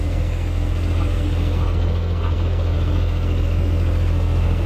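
Truck diesel engine running steadily, a low even drone, as it drives the hydraulics of a truck-mounted Munck knuckle-boom crane lowering a precast concrete pillar.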